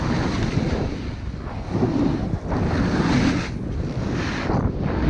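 Wind rushing over the microphone of a body-worn action camera as a snowboard slides through snow, the rush of wind and the hiss of snow under the board rising and falling with the turns.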